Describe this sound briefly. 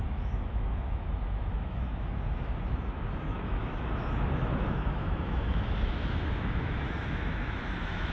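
Four Rolls-Royce RB211 turbofans of a Boeing 747-400 running at takeoff thrust as the jet rolls down the runway: loud, steady jet noise with a deep rumble.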